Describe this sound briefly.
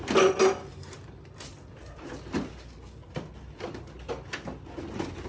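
Handling noises from a plastic-wrapped split AC indoor unit being shifted about on cardboard: rustling plastic film and scattered knocks and clicks of its plastic casing.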